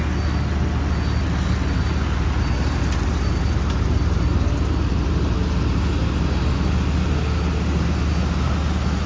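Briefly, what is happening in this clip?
Steady low hum of engines from road traffic and paving machinery, with a faint repeating high beep.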